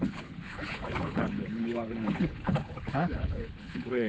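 Mostly voices: men speaking briefly on a small boat at sea, over a steady background of wind and water noise.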